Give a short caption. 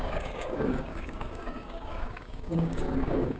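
Close-miked eating by hand: fingers squishing and scraping rice and egg yolk around a plate, with chewing and lip-smacking mouth sounds in irregular clicks and short bursts.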